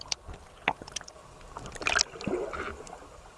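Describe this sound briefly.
Muffled water sound picked up underwater around a swimming snorkeler, with scattered sharp clicks and pops.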